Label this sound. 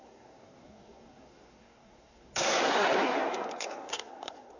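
rifle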